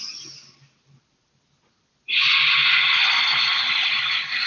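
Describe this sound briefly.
A woman breathing deeply.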